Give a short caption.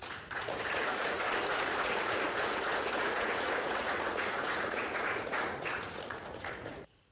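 Camera shutters clicking in quick runs.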